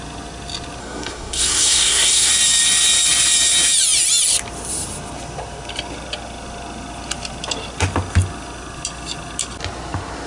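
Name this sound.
electric screwdriver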